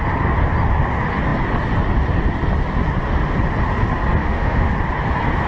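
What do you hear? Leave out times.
Steady rush of wind and road noise on a helmet-mounted camera riding a moving motor scooter, with the scooter's engine running underneath and passing traffic.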